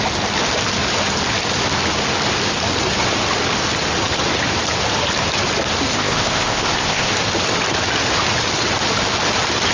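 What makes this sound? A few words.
ambience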